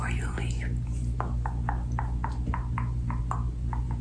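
Soft ASMR mouth sounds: a quick, even run of about a dozen short pops from pursed lips, about four a second, each dropping in pitch.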